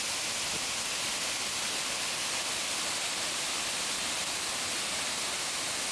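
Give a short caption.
Steady rushing of a high-mountain waterfall, white water pouring down a rock gorge.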